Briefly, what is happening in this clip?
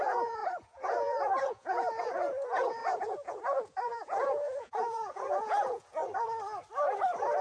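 A pack of bear hounds baying up a tree at a treed bear: many dogs' barks and bawls overlapping with hardly a break.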